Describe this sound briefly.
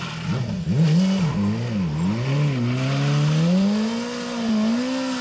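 BMW S1000RR sportbike's inline-four engine revving up and down again and again while the spinning rear tyre squeals and hisses in a smoky burnout.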